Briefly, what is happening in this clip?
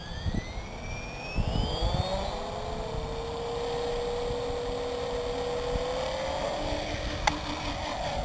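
E-Sky King V4 electric RC helicopter spooling up.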